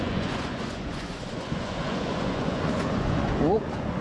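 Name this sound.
ocean waves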